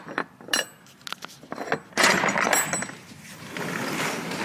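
Metal latch on a box truck's rear cargo door clicking and knocking as it is worked open. Then a loud metallic clatter about two seconds in, followed by a softer steady rumble as the door is opened.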